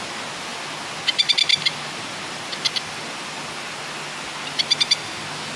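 Masked lapwing (spur-winged plover) giving harsh rattling calls: a quick burst of about six notes about a second in, two notes a little later, and another quick burst of about five notes near the end.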